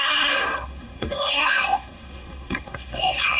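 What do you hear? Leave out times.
Meowing.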